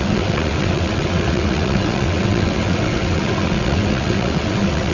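A steady low rushing drone with an underlying hum, unchanging throughout.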